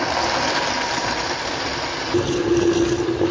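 Countertop blender switched on and running at full speed, churning frozen raspberries, oats and milk into a smoothie. About two seconds in, a steady motor hum comes in over the churning.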